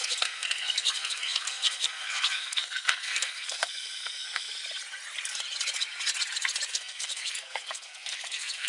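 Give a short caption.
Bagless canister vacuum cleaner running, a steady rushing suction with a faint motor whine.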